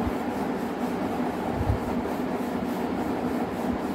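Pen writing on paper: a steady scratching and rubbing of the tip across the sheet, with a few soft low thumps from the hand on the table and a faint steady low hum underneath.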